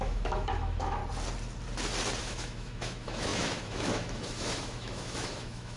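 Plastic shopping bag rustling and crinkling in uneven strokes as a hand rummages inside it.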